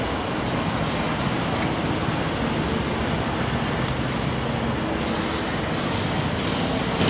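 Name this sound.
traffic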